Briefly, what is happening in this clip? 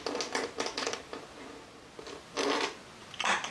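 Hand tools handled against a wooden box: scattered light scrapes and taps.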